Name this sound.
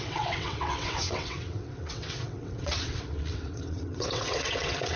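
water pouring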